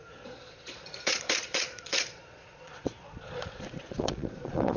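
Airsoft gunfire: four sharp shots within about a second, with a single click a second later. A muffled noise swells near the end.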